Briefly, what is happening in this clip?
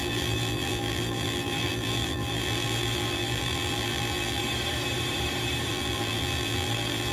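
Brake lathe refacing a brake rotor: the cutting bit on the spinning disc face gives a steady, high-pitched metallic squeal over a lower machine hum.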